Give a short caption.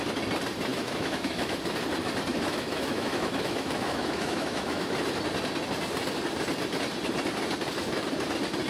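Canadian Pacific freight train passing.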